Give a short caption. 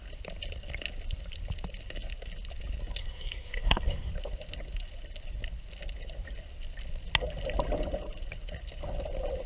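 Underwater sound picked up by a GoPro in its waterproof housing, dipped under a kayak.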